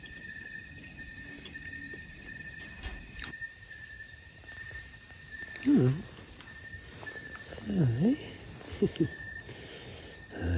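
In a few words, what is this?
camp stove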